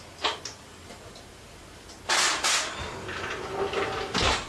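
A baking dish set into an oven: two sharp clacks a little after two seconds in as it meets the metal oven rack, a short rattle, then the oven door pushed shut with a thump near the end.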